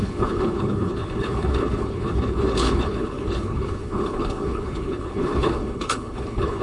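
A tram running along its track, heard from inside the driver's cab: a steady low rumble of motors and wheels on rail, with two sharp clicks, about three and six seconds in.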